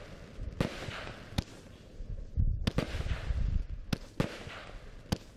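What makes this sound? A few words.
fireworks cake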